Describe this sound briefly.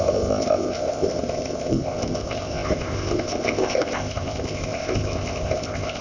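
Scuba regulator breathing and exhaled bubbles, heard muffled through an underwater camera housing.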